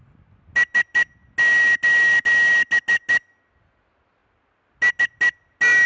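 Plastic emergency whistle blown in Morse code SOS: three short blasts, three long, three short, all on one steady high pitch. After a pause of about a second and a half the SOS pattern starts again.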